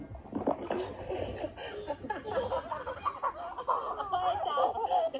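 High-pitched giggling laughter, a child's, in a long run of quick bursts, dying away near the end.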